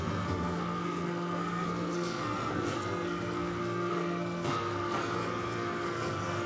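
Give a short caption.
Hydraulic briquetting press for stainless steel chips running: a steady hum of its hydraulic power unit with several held tones, a lower tone dropping out and returning a few times as it cycles.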